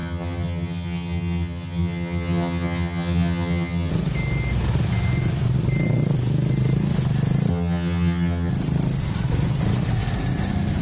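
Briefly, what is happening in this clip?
Motorbike riding slowly in congested street traffic: a steady low engine rumble under general traffic noise.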